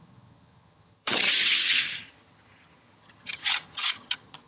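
A single rifle shot from a prone bolt-action rifle about a second in, its report rolling away over about a second. Near the end, a quick run of five or six sharp clicks.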